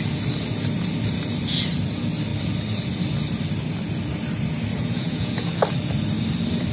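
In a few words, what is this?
cricket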